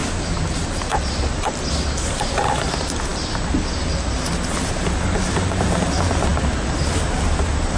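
Close handling noise around a kitten being petted on a carpet: soft rustling with a few sharp clicks, at about a half, one, and two and a half seconds in, over a faint steady hum.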